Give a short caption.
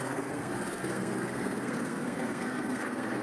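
Low-flying aircraft passing overhead.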